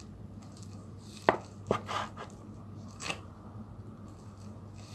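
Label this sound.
knife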